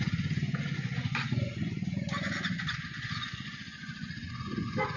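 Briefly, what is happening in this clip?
Motorcycle engine running with a fast, even pulse.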